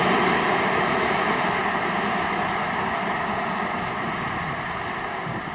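Freight train wagons rolling past on the track, a dense rumbling noise with a faint steady whine that fades gradually as the train moves away.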